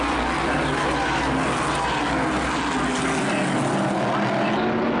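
Modified race car engines running on the track: a loud, steady engine drone.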